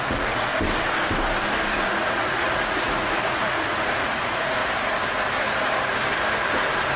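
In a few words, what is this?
room tone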